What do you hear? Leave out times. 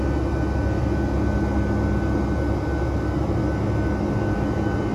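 Boeing 757-200's Rolls-Royce RB211-535E4B turbofan engines running steadily during the climb after takeoff, heard inside the cabin as a constant jet roar with a steady whine.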